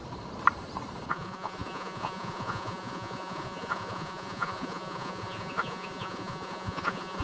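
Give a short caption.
Swamp-forest ambience.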